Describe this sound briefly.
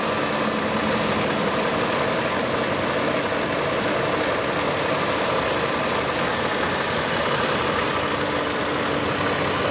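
Peterbilt 389 semi tractor's diesel engine idling steadily.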